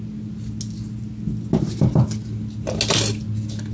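Cubes of a carved bar of dry soap being broken and crumbled off by hand: a few short knocks, then one bright crackling crunch about three seconds in, and a soft thud near the end, over a steady low hum.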